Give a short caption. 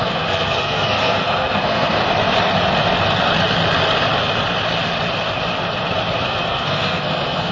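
Steady roar of military vehicles on the move.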